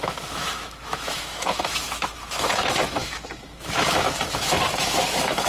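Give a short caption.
Rustling and crinkling of a large sheet of paper and plastic film being handled and smoothed flat by hand on a table, with irregular scrapes and light taps.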